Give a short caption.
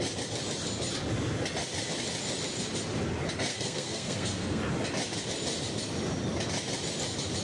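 Intermodal freight train cars rolling past: steel wheels on rail give a loud, steady rumble and rattle.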